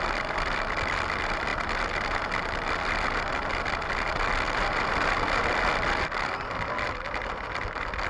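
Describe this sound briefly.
RC truck's motor and drivetrain running hard, picked up by a camera mounted on the truck itself.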